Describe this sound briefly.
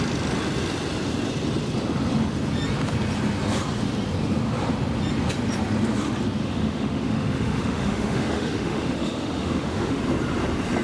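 Double-stack intermodal freight train rolling past at speed: a steady low rumble of steel wheels on rail, broken by many quick clicks as the wheels cross rail joints.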